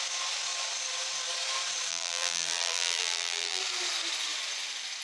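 Angle grinder fitted with a King Arthur's Tools Lancelot 22-tooth chainsaw-chain carving disc, running against the wood at first, then switched off about two seconds in. Its pitch falls steadily as the disc spins down and the sound fades.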